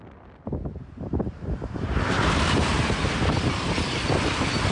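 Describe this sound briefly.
Passing TGV high-speed train at full speed: the rushing noise of a train going by fades away.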